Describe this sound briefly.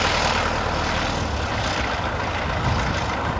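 Piper PA-28 light aircraft's piston engine running at low taxi power, its propeller turning: a steady low drone under an even hiss.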